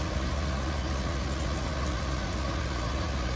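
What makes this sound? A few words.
car engine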